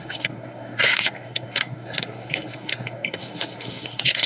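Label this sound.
plastic sleeve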